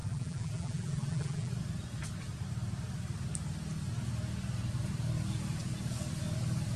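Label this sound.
vehicle engine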